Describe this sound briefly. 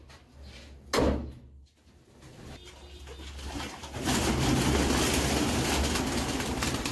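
Pigeons cooing, with wings flapping as a bird is handled.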